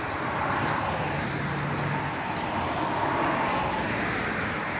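Steady road traffic noise from cars driving past on a city street.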